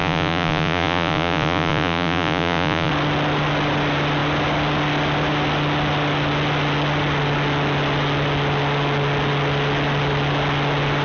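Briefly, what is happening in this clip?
Two-stroke .46 glow (nitro) engine of a Swift 40 RC plane running steadily at high throttle, heard from a camera on the wing.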